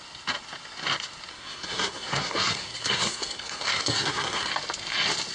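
Hands and shoes scuffing and scraping on loose rock and gravel as a person crawls up a steep, narrow mine passage. The scrapes are irregular, with small stones shifting, and a louder scrape comes near the end.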